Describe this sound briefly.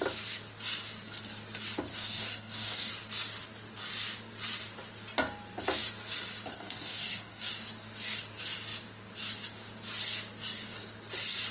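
A hand rubbing wheat flour, semolina and ghee together in a steel bowl.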